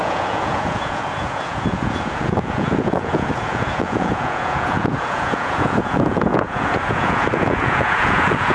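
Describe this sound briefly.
Wind buffeting the microphone over a steady low rumble of vehicles, with no distinct clanks or horns standing out.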